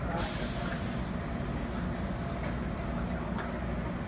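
A GO Transit bilevel train standing at the platform gives a sharp hiss of released air, starting about half a second in and lasting about a second, over the train's steady low idling rumble.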